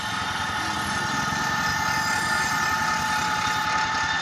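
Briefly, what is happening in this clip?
A Road Prince RP70 motorcycle's 70cc four-stroke single running steadily. It belt-drives a knife-sharpening grinding wheel, with a steady high tone over the engine pulses, and a knife blade is ground against the spinning wheel.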